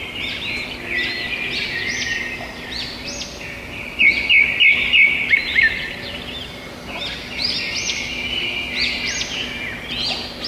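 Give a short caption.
Small birds chirping and twittering.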